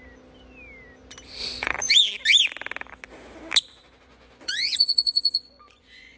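European starling singing: a varied run of falling whistles, quick rising-and-falling chirps and sharp clicks, with a rapid buzzy trill about five seconds in.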